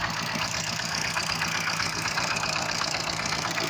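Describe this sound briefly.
Single-cylinder diesel engine of a two-wheel walking tractor running steadily under load with a fast, even chug, pulling a plough through a flooded rice paddy.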